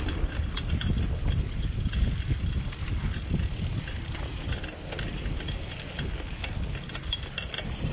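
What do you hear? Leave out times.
Bicycle ridden along a dirt trail: a low rumble of wind on the microphone, with rattling from the bike and several sharp knocks as it goes over bumps.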